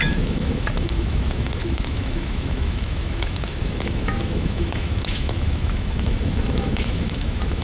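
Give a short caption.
Meat and vegetables frying in a cast-iron Dutch oven over a campfire.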